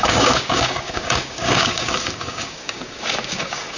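Irregular clicks, knocks and rustles of handling as the camera is moved and re-aimed, with no steady machine sound.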